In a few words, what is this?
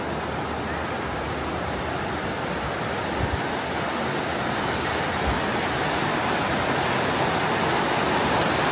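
river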